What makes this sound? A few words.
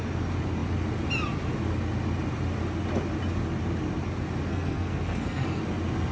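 backhoe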